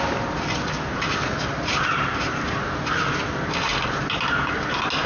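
Light metallic clicks and clinks as a steel drain pan is handled under the rear differential and the drain plug is worked loose by hand, with a cluster of clicks about four to five seconds in.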